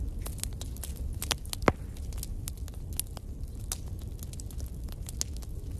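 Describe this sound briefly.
Wood log fire crackling in a fireplace: a steady low rumble of flames under frequent sharp pops and snaps.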